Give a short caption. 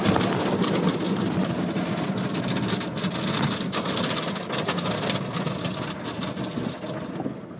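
Automatic car-wash water spraying and pattering on the car's body and windows, heard from inside the cabin.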